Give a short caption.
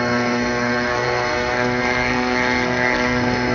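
Electric motor and propeller of an RC model plane, heard from a camera on board.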